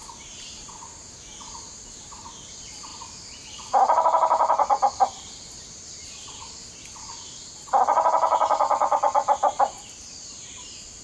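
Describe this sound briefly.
Gray peacock-pheasant calling.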